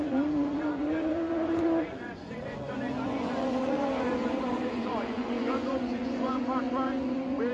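Autograss saloon race-car engines running hard at high revs as the cars lap a dirt track: a steady droning engine note. It breaks off about one and a half seconds in and comes back a moment later at a slightly lower pitch.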